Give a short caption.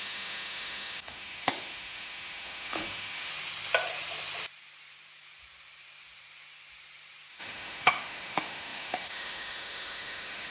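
Food frying in hot oil in a pan with a steady sizzle, and a spoon clicking and scraping against the pan now and then while stirring.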